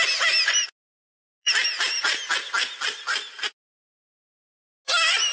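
Young tabby kitten mewing in quick, high-pitched squeaky calls, about five a second, in three bursts with short pauses between.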